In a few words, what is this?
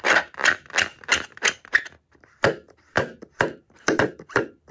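balloon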